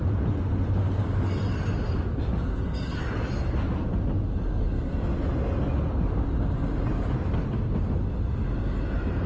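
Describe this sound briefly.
Double-stack intermodal well cars rolling past with a steady rumble and wheel clatter.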